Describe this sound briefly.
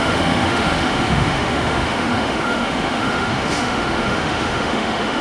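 TransPennine Express Class 802 bi-mode train running into the platform on its diesel engines.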